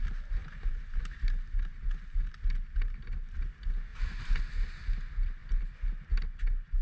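Deep, pulsing rumble and thumps from a body-worn camera jostling as its wearer moves, with scattered sharp clicks and two short stretches of hiss.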